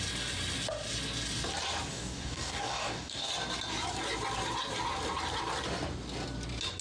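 Watery curry sauce cooking in a pot on the stove while a hand stirs and works the contents, a steady wet, frying-like noise. There is a single sharp click about a second in and a quick run of sharp clicks near the end.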